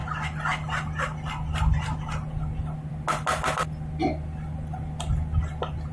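Spoon stirring and mashing wet jamun (black plum) pulp in a plastic bowl: a run of quick scraping clicks, then four sharp knocks in quick succession about three and a half seconds in, then scattered clicks, over a steady low hum.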